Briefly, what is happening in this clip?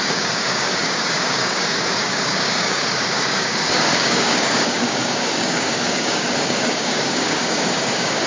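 Waterfall water rushing and splashing over rocks and a stepped stone weir.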